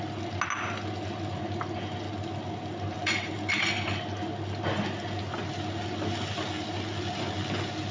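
Diced tomatoes and onion sizzling in a frying pan while a wooden spatula stirs, with a few sharp knocks of utensils against the pan or bowl, the loudest about three and a half seconds in. A steady low hum runs underneath.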